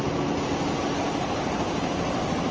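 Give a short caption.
A 20-head, 9-colour Richpeace flat embroidery machine running at speed, its needle heads stitching together in a steady, fast mechanical rhythm.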